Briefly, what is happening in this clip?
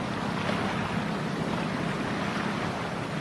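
Steady river ambience of wind and water.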